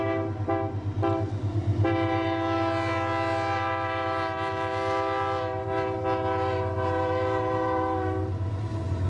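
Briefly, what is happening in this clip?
Air horn of a pair of GE AC44i diesel-electric locomotives hauling an empty ore train uphill.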